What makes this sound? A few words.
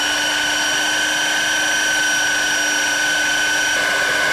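power tool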